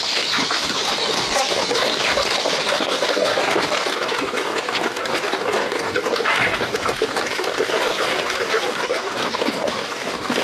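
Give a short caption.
Herd of pigs eating wet feed from troughs: dense, continuous slurping and chomping.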